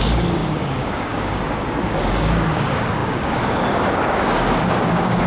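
Road traffic going by: steady tyre and engine noise, with one vehicle passing louder near the end.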